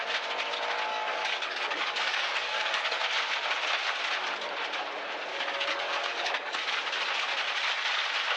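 Rally car driven hard on a gravel stage, heard from inside the stripped cabin: engine running under load, its pitch rising and falling, over a dense clatter of gravel and stones hitting the underside and tyre roar.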